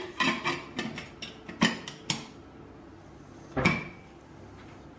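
Metal lid of a stovetop pressure cooker clattering and clicking as it is fitted and its handle worked to lock it, several quick knocks over the first two and a half seconds. One louder ringing metal clink about four seconds in.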